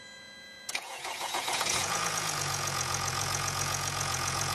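Jeep Grand Cherokee CRD's 3.0 L V6 common-rail diesel being remote-started cold: after a click about a second in, the starter cranks briefly and the engine catches about two seconds in, then settles into a steady fast idle near 900 rpm.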